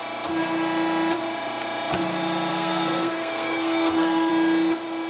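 Morrison hydraulic keyseater running its automatic cycle: the 20 hp hydraulic power unit hums steadily while the ram strokes back and forth about every two seconds, with a short knock each time the ram reverses. The table feeds in a couple of thousandths of an inch on each stroke.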